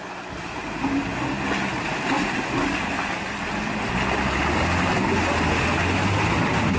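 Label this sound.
car engine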